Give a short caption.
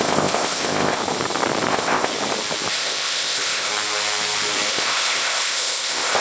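Align T-Rex 450 Sport electric RC helicopter in flight, heard from its onboard camera: a steady high whine from the motor and drivetrain over the rushing of the rotor blades.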